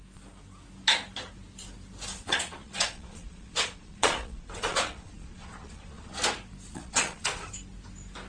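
Plastic clips and casing of a split-type air conditioner's indoor unit clicking and snapping as its front cover is pried loose with a flat screwdriver: about a dozen sharp, irregular clicks.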